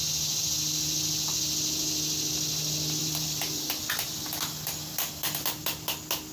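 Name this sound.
snuff tin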